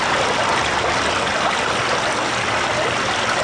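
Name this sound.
stream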